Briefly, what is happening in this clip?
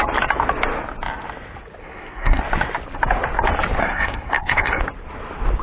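A person wading through shallow marsh water among reeds.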